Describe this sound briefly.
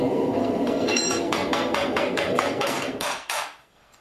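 Steady rush of a gas forge burner.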